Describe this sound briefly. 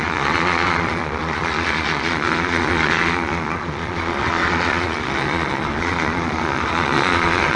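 Freight train tank cars rolling past.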